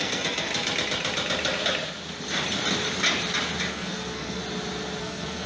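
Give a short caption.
Quarry chain saw machine running as its long blade cuts into a marble block: a steady, loud mechanical drone with a constant hum, dipping briefly a few times.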